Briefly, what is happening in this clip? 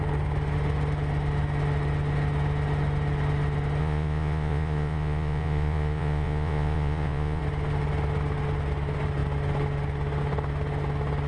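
Rotorway 162F kit helicopter's engine and rotors running steadily on a landing approach, a constant loud drone with a deep steady hum.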